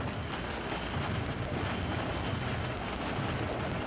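Cockpit noise of a Canadair CRJ-200 regional jet accelerating on its takeoff roll between V1 and rotation: a steady rush of air and engine noise over a low rumble from the runway.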